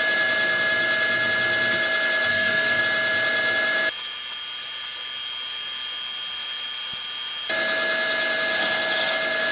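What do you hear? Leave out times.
Optimum MB4 drill-milling machine running steadily, with a whine of several fixed tones, as a 6 mm drill bores into a pillar-block casting.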